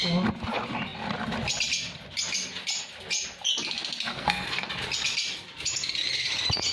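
Lovebirds chattering: a dense run of rapid, high chirps and squawks, with a few bumps from the wooden nest box being handled.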